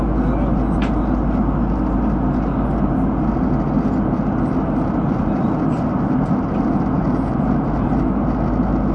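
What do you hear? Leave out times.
Steady cabin noise of a Boeing 767-300ER in cruise flight: the twin jet engines and the airflow over the fuselage make an even, unbroken rush.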